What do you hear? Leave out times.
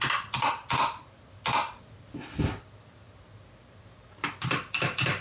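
Typing on a Keychron K2 mechanical keyboard with red linear switches and an aluminium frame: quick runs of key clatter broken by short pauses.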